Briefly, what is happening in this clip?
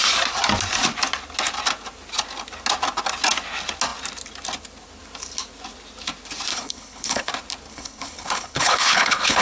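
Handling of a cut plastic milk bottle and masking tape: thin plastic being flexed and pressed while strips of tape are stuck on. Irregular crinkles and clicks.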